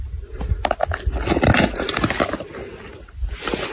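Irregular crunching and clicking of footsteps on loose stony desert ground, busiest about one to two seconds in.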